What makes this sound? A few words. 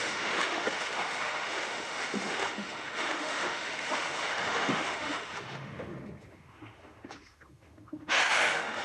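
prairie dog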